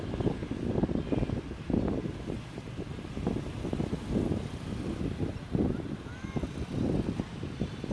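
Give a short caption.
Dense motorbike traffic heard from among the riders: many small engines running and tyre noise, with uneven wind buffeting on the microphone.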